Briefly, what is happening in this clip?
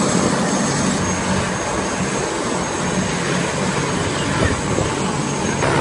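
Loud, steady engine-and-wind roar with no distinct events.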